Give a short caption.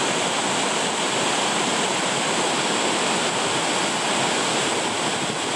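Waterfall of over 30 m plunging down a rock wall: a constant, even rush of falling water.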